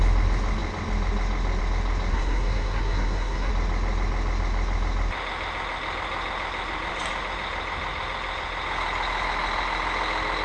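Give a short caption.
Truck-mounted crane running throughout, a steady engine drone with a high, steady whine over it. A low rumble of wind on the microphone comes and goes.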